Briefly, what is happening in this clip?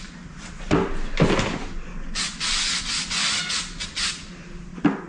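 Aerosol can of Angelus mink oil spraying.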